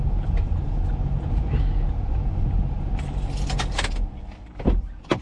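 Car engine running, heard from inside the cabin, then switched off about three and a half seconds in. Keys jangle in the ignition as it is turned off, and a thump and a few clicks follow near the end.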